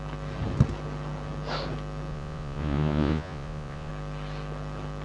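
Steady electrical mains hum, with a short click at the start, another about half a second in, and a soft rustle about two and a half seconds in.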